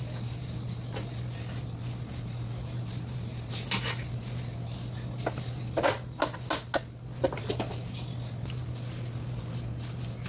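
Cuisinart sandwich maker's lid being lowered and closed over the empty plates: one sharp click, then a quick run of about five sharp clacks about two seconds later. A steady low hum runs underneath.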